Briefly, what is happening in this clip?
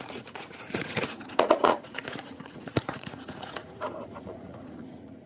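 A fragrance box being unwrapped and opened by hand: packaging crinkling and tearing in a busy run of rustles and crackles, with the cardboard box handled.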